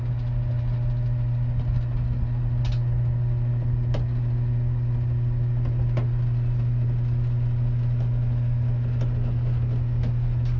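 A third-horsepower electric motor on a 30-to-1 gear reduction box running steadily, driving a roller chain over its sprocket to pull a roll-off observatory roof closed: a steady hum, with a few light clicks.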